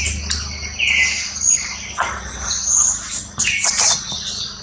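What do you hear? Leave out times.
Outdoor ambience: a steady high insect drone with short chirping calls repeating throughout, and a few sharp clicks.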